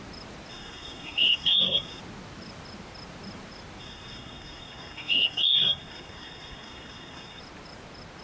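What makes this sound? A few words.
bird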